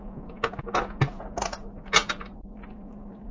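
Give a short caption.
Multimeter test probes being pushed into and fitted on a small circuit-board test jig's terminal posts: several short clicks and scrapes of metal and plastic, over a faint steady hum.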